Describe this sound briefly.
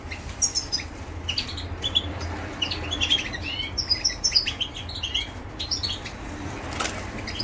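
Caged European goldfinch twittering in short, high chirps, with brief wing flutters and hops as it moves between perches.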